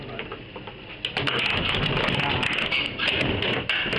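Foosball game in play: sharp clacks of the ball and the plastic players striking, many in quick succession over a noisy background, thicker after about a second.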